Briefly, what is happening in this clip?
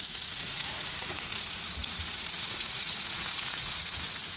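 Tol fish coated in rice flour and semolina frying in hot oil in a shallow non-stick pan.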